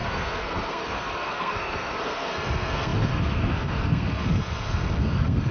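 Jet engines of a twin-engine Boeing 767 airliner on final approach, a steady roar with a faint whine. Gusts of wind buffet the microphone, easing briefly about half a second in.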